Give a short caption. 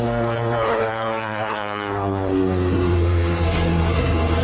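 Propeller-driven aerobatic biplane engines passing overhead.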